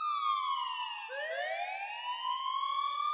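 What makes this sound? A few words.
siren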